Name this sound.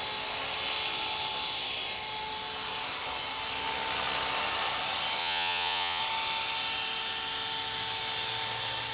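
RC helicopter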